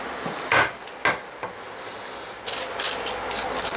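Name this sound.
speargun handling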